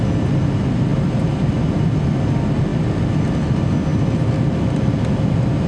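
Steady, loud cabin noise of an Airbus A330 climbing after takeoff: a low engine drone mixed with rushing airflow, and a faint steady hum running through it.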